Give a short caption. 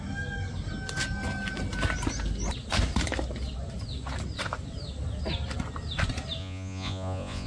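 A few sharp knocks.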